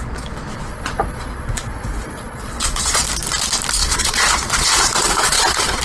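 A trading card pack's foil wrapper being torn open and crinkled by hand, starting about halfway through, after a few faint taps.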